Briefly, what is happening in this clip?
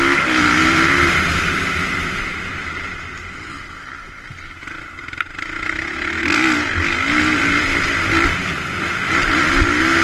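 Motocross bike engine heard onboard while riding a dirt track, revving up and easing off again and again through corners and straights.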